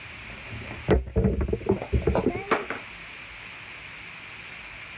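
A loud bump about a second in, followed by about two seconds of knocking and rustling handling noise close to the microphone as someone moves right against the camera.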